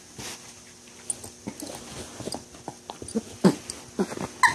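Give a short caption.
Small dogs at play.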